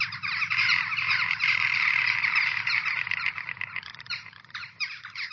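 A dense animal chorus of rapid, high-pitched trilling calls, thinning out and fading away near the end.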